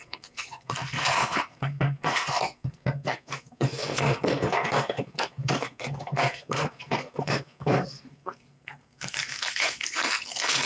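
Paper and card handling: a cardboard trading-card box being torn open and its card packs crinkling and tearing as they are pulled out and opened, in irregular bursts of crackling with short clicks.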